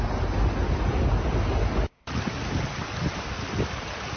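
Rushing floodwater with wind buffeting the microphone. The sound cuts out for an instant about two seconds in and comes back as a lighter, steady rush of water.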